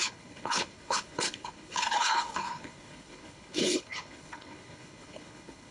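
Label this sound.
spoon scraping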